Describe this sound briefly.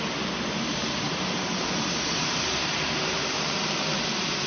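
Twin turboprop engines of a Dornier 228 running as it taxis, a loud, steady rushing whine.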